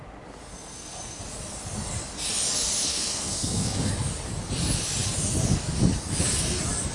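Small narrow-gauge Hunslet saddle-tank steam locomotive moving off slowly with its cylinder drain cocks open. Steam hisses from the cylinders, faint at first and loud from about two and a half seconds in, pulsing with the slow beats of the engine.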